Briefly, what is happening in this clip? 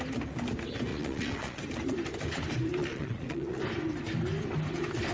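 Several domestic pigeons cooing together, low warbling coos overlapping one another, with scattered light clicks among them.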